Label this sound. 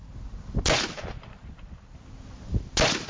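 rifle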